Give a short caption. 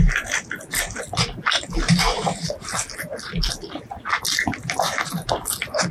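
Close-miked eating sounds: wet chewing and lip smacking of spicy duck curry and rice eaten by hand, with squelching as fingers mix the rice into the curry. Irregular crisp crunches of biting and chewing run throughout.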